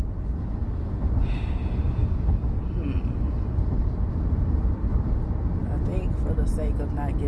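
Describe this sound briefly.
Steady low rumble of road and engine noise inside the cabin of a moving car.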